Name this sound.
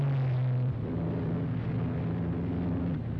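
race car engine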